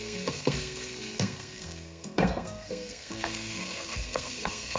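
Minced beef sizzling in hot fat in a pot as it is stirred in with a wooden spoon, the spoon knocking against the pot with sharp clicks that come more often near the end. The meat is being browned in the fried onion, garlic and bacon, the start of a beef ragù.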